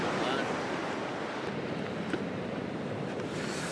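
Surf washing on a sandy beach, a steady hiss of waves with some wind on the microphone, and a small click about two seconds in.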